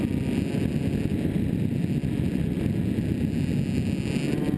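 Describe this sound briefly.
Finwing Penguin RC plane's electric motor and pusher propeller running steadily, heard from the onboard camera with wind rush over the microphone.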